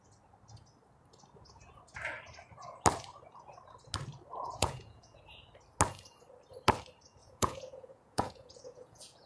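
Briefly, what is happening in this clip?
A basketball bouncing on a hard outdoor court: sharp thuds at irregular intervals, sometimes two or three in quick succession. A few louder knocks ring briefly.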